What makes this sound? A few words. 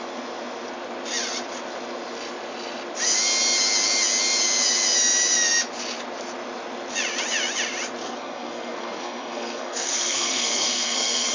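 toy robot motor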